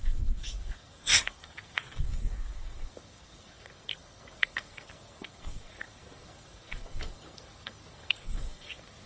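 Microphone buffeting in irregular low rumbling bursts, with scattered small clicks and ticks and one sharp click about a second in.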